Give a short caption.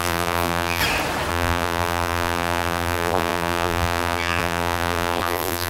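A river running steadily over shallow riffles, a continuous rushing hiss.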